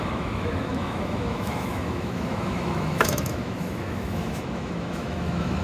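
Berlin U-Bahn large-profile train rolling into the platform and braking to a stop, a steady rumble with one sharp clank about three seconds in.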